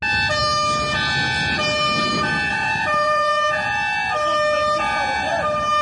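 Two-tone emergency vehicle siren alternating between a high and a low note about every two-thirds of a second. It starts abruptly about a third of half a second in.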